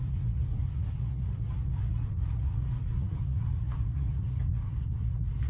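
Tanning mitt rubbing fake tan over bare leg skin in soft, repeated strokes, over a steady low hum.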